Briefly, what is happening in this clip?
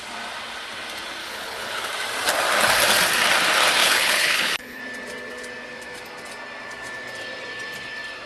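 O-gauge model train running on three-rail track.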